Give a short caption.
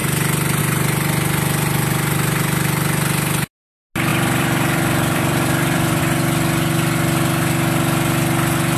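Wooden passenger boat's engine running steadily at cruising speed, heard on board.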